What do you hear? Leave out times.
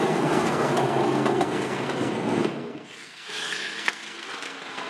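Demolition derby cars' engines running loud and revving on a dirt track.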